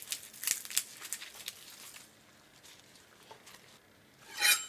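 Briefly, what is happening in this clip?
Garlic being prepared on an end-grain wooden cutting board: a few scattered knocks on the board.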